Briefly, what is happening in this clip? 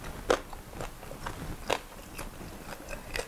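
A person eating close to the microphone: irregular crisp bites and crunches with chewing between them, the sound of spicy prawns being eaten with their shells on.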